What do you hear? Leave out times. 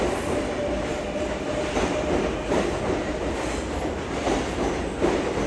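R142A subway car under way: loud wheel-and-rail rumble with clicks over rail joints and some wheel squeal.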